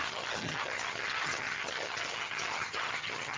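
Audience applauding: many hands clapping in a dense, steady patter, with a brief voice about half a second in.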